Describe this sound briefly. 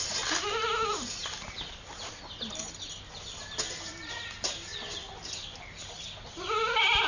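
Corn kernels popping and crackling in hot sand in a wok as a bundle of thin sticks stirs and scrapes them.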